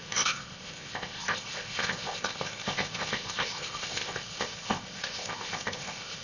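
Wooden spoon stirring and scraping through rice filling with tomato paste and parsley in a frying pan on the stove, the filling sizzling steadily. A single sharp knock comes a little under half a second in, then quick irregular scrapes of the spoon against the pan.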